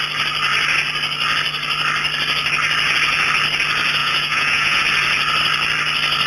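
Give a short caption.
Dense, steady night chorus of small frogs and crickets calling together, many calls overlapping into one continuous sound.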